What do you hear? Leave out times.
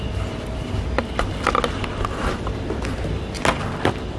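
A cat moving about inside a cardboard box: scattered light taps and short scratchy rustles of paws on cardboard, over a faint steady hum.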